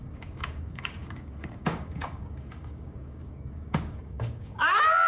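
Scattered light plastic clicks and taps as a slim LED wafer light is pressed up into its hole in a wood plank ceiling, over a low steady hum. Near the end a person gives a short, loud exclamation, the loudest sound here.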